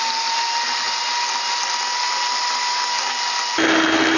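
Electric hand mixer running steadily with a constant whine, its beaters whirring through thick cream cheese batter. Near the end the sound jumps louder with a lower hum.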